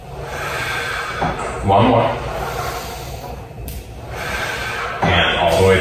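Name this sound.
breathing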